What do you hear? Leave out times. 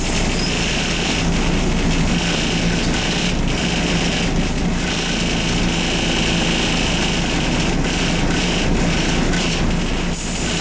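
Interior of a Neoplan/ΕΛΒΟ N4007 city bus under way: steady engine and road rumble in the cabin.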